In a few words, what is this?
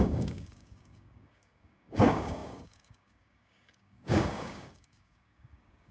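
blowing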